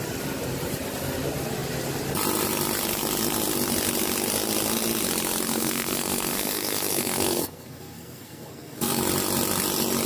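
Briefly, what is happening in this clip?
Power tool cutting back old bricks in a wall.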